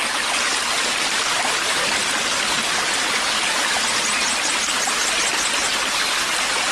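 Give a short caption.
Waterfall: falling water running in a steady, even rush with no breaks.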